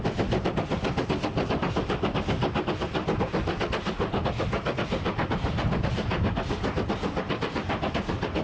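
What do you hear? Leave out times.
USATC S160 2-8-0 steam locomotive working a passenger train past, its exhaust beating in a fast, even rhythm.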